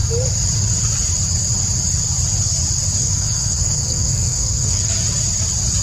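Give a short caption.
Steady, high-pitched insect chorus, a continuous buzz in two pitches, over a low background rumble.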